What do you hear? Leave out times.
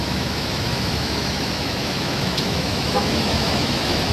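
Steady rush of water: rain and car tyres swishing through floodwater on a flooded street.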